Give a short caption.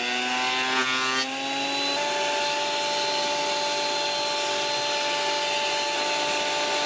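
Parkside PADM 1250 planer-thicknesser running as a thickness planer, a steady motor whine. Its pitch sags and recovers as a board goes through and the cutter block takes a cut.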